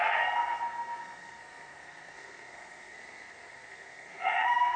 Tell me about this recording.
Coyotes howling at night in Yotatiro/zoom h4n from a far distance/processed a bit with Adobe Soundbooth